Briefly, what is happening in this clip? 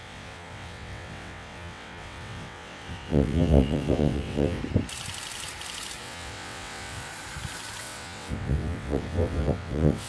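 A motor vehicle passes.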